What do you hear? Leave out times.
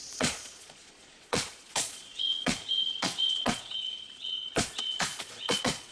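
Axes chopping into the trunk of a large tropical tree.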